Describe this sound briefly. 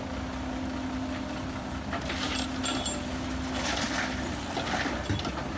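Caterpillar hydraulic excavator's diesel engine running steadily, its pitch stepping up and down as the hydraulics take load. Three clusters of clattering knocks and thuds come as the steel bucket digs into earth and drops its load into the dump truck's bed.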